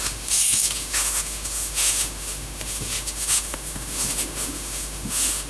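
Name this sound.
paper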